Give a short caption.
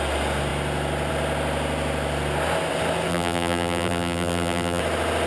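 Cummins N14 diesel in a semi tractor idling after a cold start.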